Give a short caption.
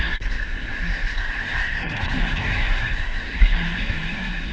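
Steady outdoor rush of wind against the microphone and traffic noise.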